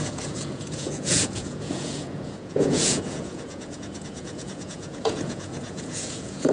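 White eraser rubbing pencil lines off sketchbook paper, heard as several short bursts of rubbing, the loudest ones near the end.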